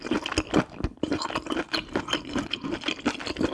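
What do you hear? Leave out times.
Close-miked chewing of a mouthful of chewy stir-fried octopus: a rapid, steady run of small clicks and smacks.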